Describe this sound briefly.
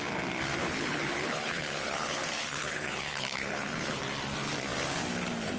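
Motocross bike engines racing on a dirt track, several at once, revving up and down as the riders accelerate out of turns and shift.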